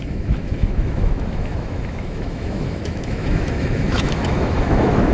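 Wind rumbling on the microphone over water rushing along a boat under way, with a louder surge of splashing near the end.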